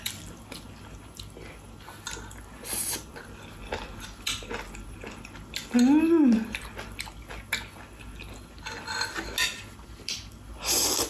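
A person eating instant noodles: chewing with wet mouth clicks and smacks, a short hummed vocal sound about six seconds in, and a noodle slurp about eleven seconds in.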